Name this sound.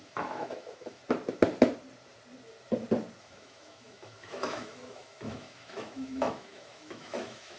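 stirring spoon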